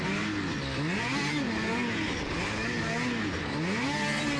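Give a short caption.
Ski-Doo snowmobile engine revving up and down again and again as the throttle is opened and closed, over a steady rush of noise.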